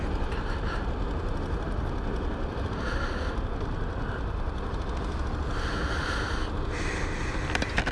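Chinese motorcycle engine running under the rider as he pulls away from a light and turns, a steady low rumble heard from the on-bike camera. A few sharp clicks come near the end.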